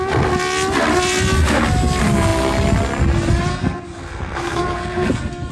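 Electric RC helicopter in flight: a steady motor and rotor whine whose pitch bends as it manoeuvres, with repeated swells of rotor noise.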